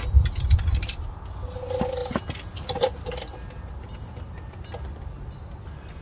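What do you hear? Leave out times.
A metal tool scraping and clinking against a brake caliper, knocking off built-up dirt and rust.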